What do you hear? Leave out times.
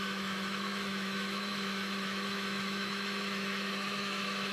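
A few light clicks.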